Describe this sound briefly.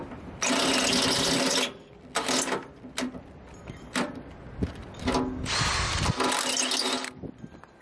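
Makita cordless drill boring into the steel wall of a tractor's front-loader bucket in several bursts.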